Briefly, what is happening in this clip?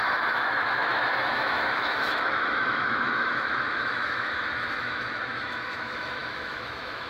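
An O-gauge model passenger train, led by two GG1 electric locomotives, running past on three-rail track with a steady rolling rumble of wheels and motors.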